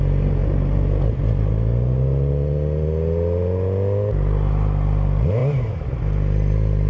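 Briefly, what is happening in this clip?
Suzuki GSX-R 600 inline-four sport-bike engine idling steadily.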